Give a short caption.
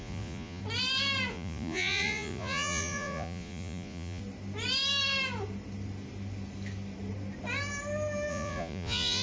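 Young black-and-white cats meowing repeatedly.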